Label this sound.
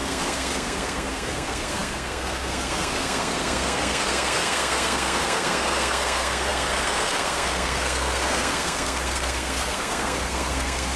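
ocean waves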